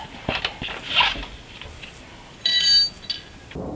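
A few light clicks of handling, then, about two-thirds of the way through, a short bright ringing clink of several high tones, lasting under half a second and cutting off abruptly.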